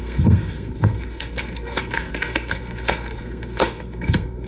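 A deck of oracle cards being shuffled by hand: a run of irregular light clicks and taps as the cards slide and knock together, with a soft thump about half a second in.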